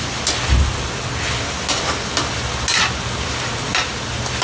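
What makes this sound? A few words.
wok stirring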